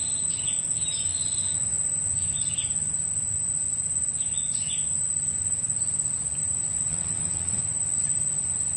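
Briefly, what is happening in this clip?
Swamp ambience.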